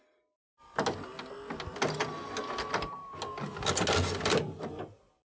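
VHS video recorder's mechanism: a few clicks as the cassette goes in, then the motor whirring with clicks and clunks for about four seconds as the tape loads and rewinds, stopping suddenly.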